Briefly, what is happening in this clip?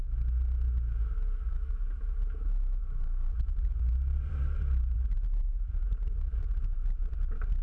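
Four-wheel drive's engine and drivetrain rumbling steadily as it fords a river and drives up onto a dirt track, heard through a camera mounted on the vehicle.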